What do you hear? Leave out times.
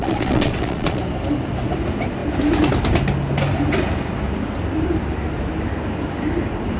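A flock of domestic pigeons cooing, with several bursts of wing flapping and clatter.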